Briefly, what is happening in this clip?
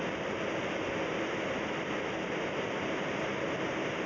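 Steady cabin noise inside a Boeing 767 airliner taxiing.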